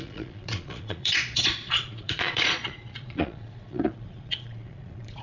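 A can of sparkling water and a stemmed wine glass being handled on a countertop: a series of separate clicks, clinks and knocks.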